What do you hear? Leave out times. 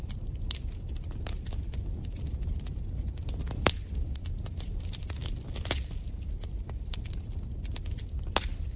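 Wood fire crackling in a fireplace: irregular sharp pops and snaps over a steady low rumble, with an occasional brief high chirp.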